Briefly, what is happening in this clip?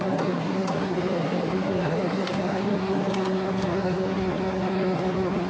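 Steady hum and hiss of an assembly hall's ventilation and machinery.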